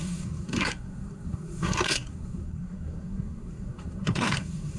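Three short crunching handling noises, the last one loudest, as gear is handled on the deck of a small fishing boat.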